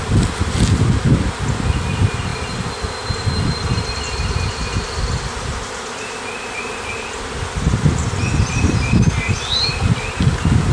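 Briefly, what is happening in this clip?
A swarm of honey bees buzzing steadily around an open hive as the clustered swarm is shaken off a branch into it.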